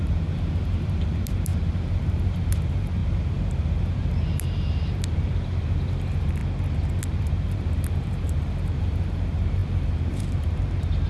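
Steady low rumble, with scattered sharp ticks of a female northern cardinal pecking at bread and seed on a stone slab close by.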